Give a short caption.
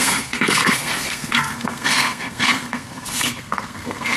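A spatula stirring and scraping beef ribs around a large steaming wok, in irregular strokes over a sizzle.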